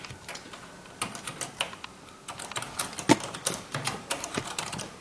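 Typing on an Apple II Plus keyboard: irregular runs of key clicks with short pauses between them.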